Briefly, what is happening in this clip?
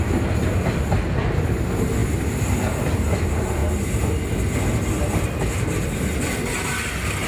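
Container wagons of a long freight train rolling steadily past, their steel wheels running on the rails.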